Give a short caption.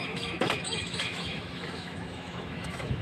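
Empty plastic water bottle spun on wet concrete, knocking sharply against the floor.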